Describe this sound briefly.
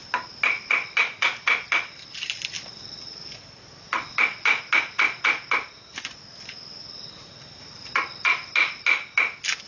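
Hammer striking a steel chisel cut into a thick wooden slab.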